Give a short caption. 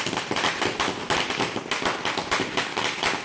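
A string of small firecrackers going off, a rapid, almost unbroken series of sharp bangs, with a few short lulls.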